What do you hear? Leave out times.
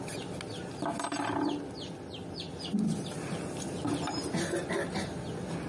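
Hand tools clicking and clinking against the metal of a small engine's oil filter housing as it is opened, with chickens clucking in the background.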